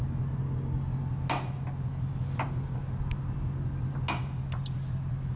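Sharp metal clinks, about five, from a wrench working a brass glad hand fitting onto a truck's air line, over a steady low hum.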